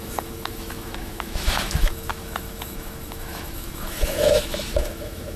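A rabbit eating budgie seeds off a carpet: scattered small clicks and crunches of seeds being nibbled, with a couple of dull bumps and brief rustles from handling.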